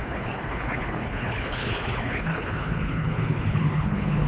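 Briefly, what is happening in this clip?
Road traffic on a wide city avenue: a steady noise of passing cars and motorcycles.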